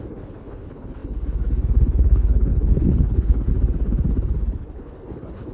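1993 Casablanca Delta II ceiling fan running at speed, the draught from its spinning blades buffeting the microphone as a low, fluttering wind rumble. The rumble swells about a second in and eases off near the end.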